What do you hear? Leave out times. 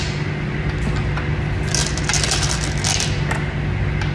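Go stones clicking as they are set down on a go board and knock against one another, in several bunches of sharp clicks, over a steady low hum.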